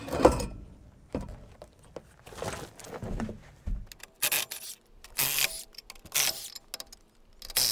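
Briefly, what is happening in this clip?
Knocks, clanks and scrapes from a heavy truck tire and steel rim being worked off a spoke-wheel hub and rolled away.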